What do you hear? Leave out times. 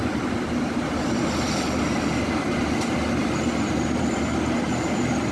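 Irish Rail 22000-class diesel multiple unit running steadily under power as it creeps slowly into a siding, giving a constant low diesel drone.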